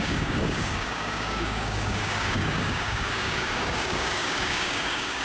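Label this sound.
siren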